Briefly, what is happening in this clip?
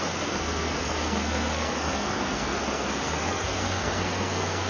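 Heavy downpour: a steady, loud hiss of rain pouring onto roofs, cars and pavement, with a low rumble that comes and goes.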